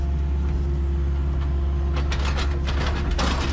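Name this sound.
excavator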